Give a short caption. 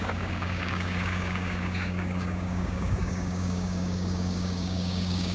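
Winter street ambience: a steady low engine-like hum under wind noise.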